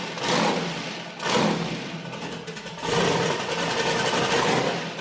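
Pontiac Trans Am drag car's LS V8 running loudly just after start-up, swelling several times as the throttle is blipped, with a longer rise of a couple of seconds near the middle: a check of its idle and throttle response after a new throttle cable was fitted.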